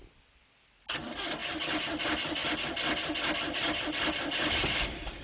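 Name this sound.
boat engine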